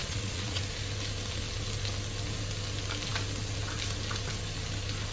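Chopped onions, sweet peppers and dry spices frying in a cast aluminium pot: a steady soft sizzle with a few faint crackles.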